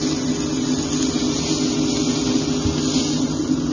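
Pancakes sizzling steadily in a hot nonstick griddle pan, over the steady hum of an air fryer running.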